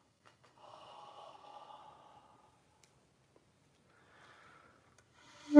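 A soft, breathy exhaled 'ocean sound' through an open, relaxed throat, a breathing exercise to loosen the throat before playing, then a faint breath. About five and a half seconds in, an alto saxophone starts a loud, steady held note.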